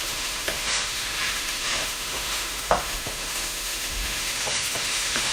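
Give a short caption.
Soy sauce egg fried rice sizzling in a metal frying pan as a wooden spatula stirs and scrapes it, with scattered sharp knocks of the spatula against the pan.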